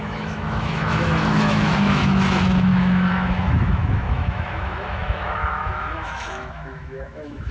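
MG race car passing at speed: the engine note grows as it approaches, is loudest and drops in pitch as it goes by about two seconds in, then fades away.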